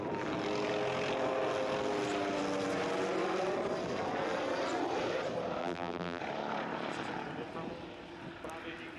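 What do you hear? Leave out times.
MD 500 light helicopter flying display manoeuvres: its turboshaft engine and rotor blades run loud and steady, the pitch of their hum sliding down and back up as it swings toward and away.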